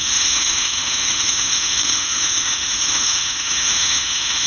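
Shrimp skewers frying in hot olive oil in a pan, a steady sizzle.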